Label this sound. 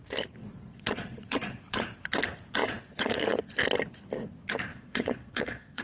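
hammer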